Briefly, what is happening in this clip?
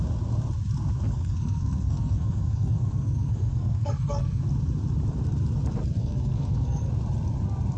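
A convoy of motorcycles and cars passing on a road: a steady, loud rumble of engines and traffic.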